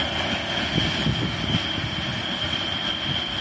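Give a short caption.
Heavy electric freight train with a 4ES5K 'Ermak' pusher locomotive at its rear receding into the distance: the rumble and wheel noise fade steadily, with a thin, steady high whine carrying on above them.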